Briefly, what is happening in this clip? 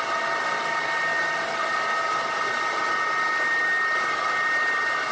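Lock gate drive machinery running as the gates swing open: a steady mechanical whine of several high tones over a constant hiss.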